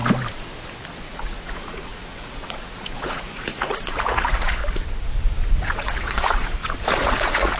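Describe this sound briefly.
A hooked brook trout thrashing and splashing at the water's surface as it is fought on a fly rod.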